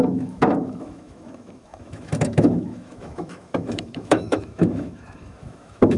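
A wooden paddle knocking against the hull of a small boat being pushed through floating ice: a string of sharp knocks at uneven intervals, some in quick pairs, each with a brief low ring from the hull.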